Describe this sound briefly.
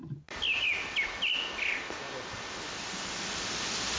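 A small bird calling in short, falling chirps.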